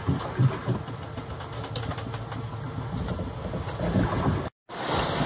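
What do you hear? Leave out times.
Sea noise aboard a sailing yacht: first uneven rushing and low thuds of water against the hull.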